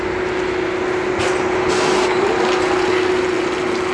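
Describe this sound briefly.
Volvo battery-electric city bus pulling away from a stop and driving off.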